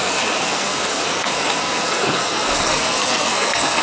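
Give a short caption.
Steady rushing outdoor background noise.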